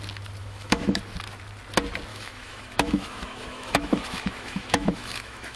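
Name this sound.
axe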